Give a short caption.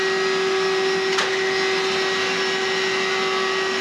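Hoover SteamVac WidePath carpet cleaner's motor running steadily with an even, unchanging whine.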